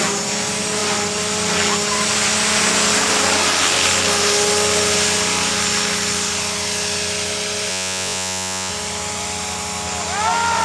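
CopterX CX500 electric RC helicopter in flight: its 1600kv brushless motor and rotor blades make a steady whine, held at an even speed in stunt mode. A short call rising then falling in pitch is heard near the end.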